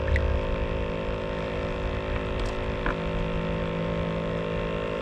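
A steady, even hum made of several constant tones, with a few faint clicks.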